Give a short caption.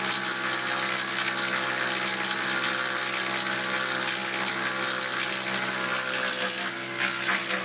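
Log lathe's notching/smoothing cutter head running steadily as it shaves a log cabin log, a constant machine drone with a hiss of cutting.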